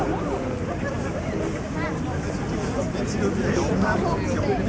Av. des Arts, Saint-Josse-ten-Noode, Belgique - Demonstration - songs for Ukraine
Songs - hymns.
Tech Note : Ambeo Smart Headset binaural → iPhone, listen with headphones.
Brussel-Hoofdstad - Bruxelles-Capitale, Région de Bruxelles-Capitale - Brussels Hoofdstedelijk Gewest, België / Belgique / Belgien, 6 March